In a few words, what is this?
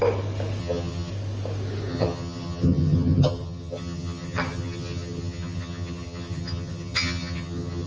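spoon and bowl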